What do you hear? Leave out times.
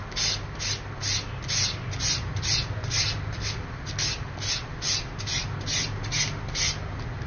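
Green papaya being shredded with a handheld serrated papaya shredder.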